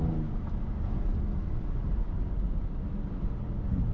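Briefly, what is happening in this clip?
2007 Ford Mustang's 4.0-litre V6 engine and road rumble heard from inside the cabin while driving.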